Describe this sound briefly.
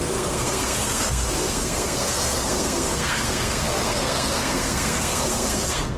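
Commercial pre-rinse sprayer hissing as its water jet hits a plastic cutting board.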